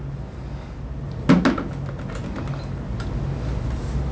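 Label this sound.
tools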